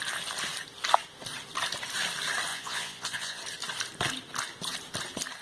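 Masala-coated prawns being mixed by hand in an earthenware pot: wet, squelchy stirring with irregular small clicks and scrapes, one sharper click about a second in.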